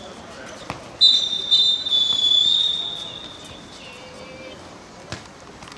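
A referee's pea whistle blown in one long, slightly warbling blast of about two seconds, starting about a second in. A few faint knocks of a ball being played are heard around it.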